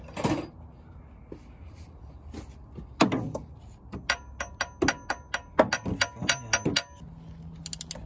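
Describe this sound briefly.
Ratchet wrench turning a bolt at the alternator.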